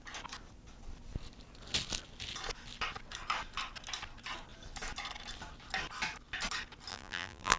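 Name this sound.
hex key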